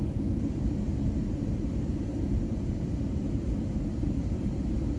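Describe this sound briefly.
Airbus A320 cabin noise heard by the wing: the jet engines' steady rumble and rushing airflow, with a low steady hum running under it.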